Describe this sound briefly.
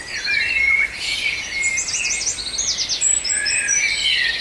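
Several small songbirds singing and calling over one another in a spring dawn-style chorus, with fast trills mixed among shorter chirps.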